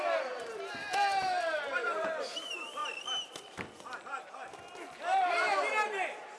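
Indistinct shouting voices in a fight arena, with a single sharp thud of a blow landing about three and a half seconds in. A short warbling whistle comes just before it.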